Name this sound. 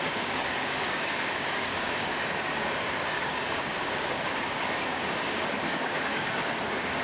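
train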